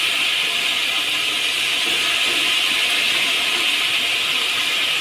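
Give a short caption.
Chicken pieces sizzling in oil in a large aluminium pot, a steady hiss.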